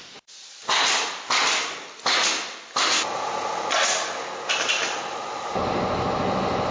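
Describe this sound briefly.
Pneumatic upholstery staple gun firing in rapid runs of shots into a wooden sofa frame.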